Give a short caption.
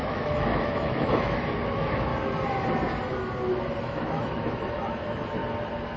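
Inside a JR East E233-2000 series electric commuter train running between stations: a steady rumble and hiss of wheels on rail with faint whining tones, getting gradually a little quieter.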